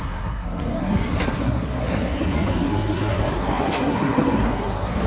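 Sports car engines accelerating along the road. The engine note climbs about a second in and again near the end.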